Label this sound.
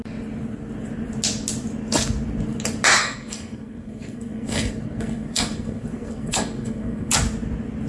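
slime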